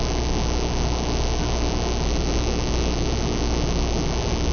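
Steady low electrical hum with an even hiss: background room tone, with no distinct handling sounds.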